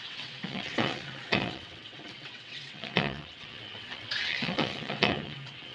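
A spatula scraping and knocking against a kadhai as beef pieces and yogurt are stirred and fried, about six knocks spread through, over a low sizzle.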